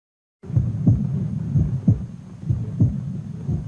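Silence for about half a second, then a heartbeat sound: low thumps in pairs, the heavy beat coming about once a second, over a low hum.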